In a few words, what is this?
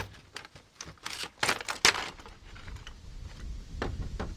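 plastic packaging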